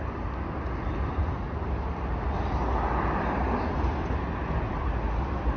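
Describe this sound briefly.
City street traffic.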